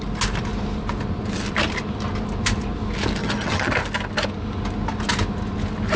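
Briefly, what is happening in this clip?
Bottled drinks being stocked into a store cooler.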